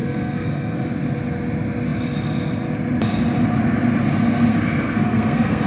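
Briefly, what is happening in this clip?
Self-propelled forage harvester chopping maize, with a tractor pulling a silage trailer alongside: a steady drone of diesel engines and the chopping drum with a low hum, growing louder as the machines come closer.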